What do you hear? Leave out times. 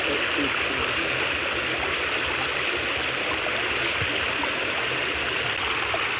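Creek water rushing and splashing steadily through a narrow gap in a log-and-stick dam into a fishing net.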